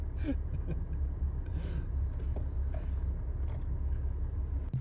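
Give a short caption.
Land Rover Defender 90 Td5's five-cylinder turbodiesel engine idling, a steady low rumble heard from inside the cab.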